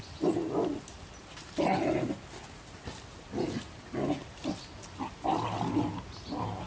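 Two dogs play-fighting, with short bursts of growling, about seven in a row.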